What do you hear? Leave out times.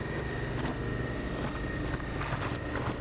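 Takeuchi compact excavator's diesel engine running under load, with a thin steady high whine, as it digs out and swings buckets of broken riprap rock and muddy sediment. Rocks knock and clatter against the steel bucket again and again.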